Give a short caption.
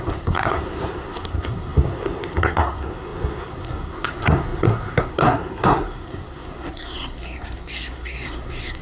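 Small dog chewing a hard rubber squeaky ball.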